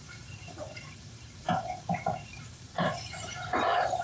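Metal tongs knocking and scraping against a skillet, a handful of short clinks in the second half, as pan-fried chicken breasts are lifted out of the pan.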